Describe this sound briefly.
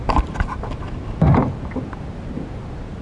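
Water splashing and sloshing at the side of a boat as a juvenile tarpon is handled in a landing net and lowered back into the water.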